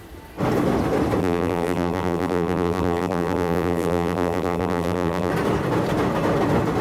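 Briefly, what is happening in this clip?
Passenger train running at speed over a steel truss bridge: a loud, steady rumble and clatter of wheels and rails.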